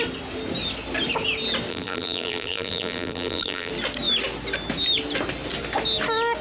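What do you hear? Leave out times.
Domestic chickens clucking in a flock, with many short, high-pitched calls throughout and a louder call late on.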